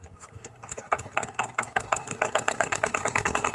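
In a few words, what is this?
diesel engine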